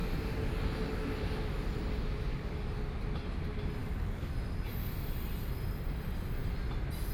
Hsinchu Station - Traffic noise
Train traveling through, From the underpass towards the oppositeSony, PCM D50 + Soundman OKM II
Hsinchu City, Taiwan, September 2013